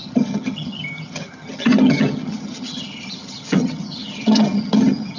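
Steel brake drum knocking and scraping against the rear brake shoes as it is pushed and wiggled onto the hub: a series of ringing metallic clunks. It won't slide on because the shoe adjuster is set too far out.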